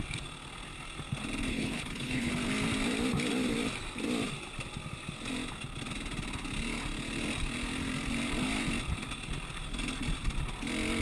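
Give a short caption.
Dirt bike engine revving up and down in repeated bursts as it is ridden along a rough bush track, with rattling over the bumps.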